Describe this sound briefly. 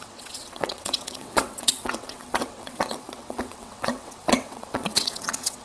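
Close-miked eating of chocolate-coated snack cakes: soft bites and chewing with many small, sharp, irregular crackles and clicks.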